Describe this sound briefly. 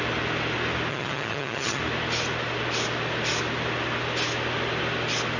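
A steady spraying hiss over a low fan hum, with scattered clicks, as clear coat is sprayed from an aerosol can.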